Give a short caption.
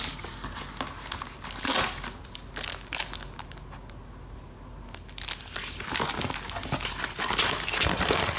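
Plastic packaging crinkling and tearing as parcels are unwrapped by hand, with cardboard being handled, in bursts with short pauses.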